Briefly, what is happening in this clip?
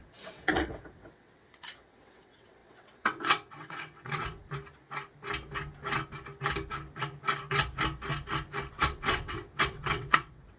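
Slide hammer being screwed onto a blind bearing puller seated in a motorcycle swingarm pivot bearing.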